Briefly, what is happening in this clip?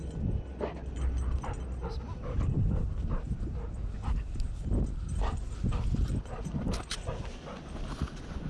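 Golden retriever breathing hard and on the move, heard close from a camera strapped to its back, with irregular thuds and knocks from its paws and the harness mount.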